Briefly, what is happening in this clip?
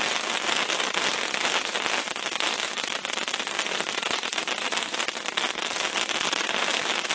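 Hot Flash ground fountain firework spraying: a steady hiss of burning sparks with dense, continuous crackling.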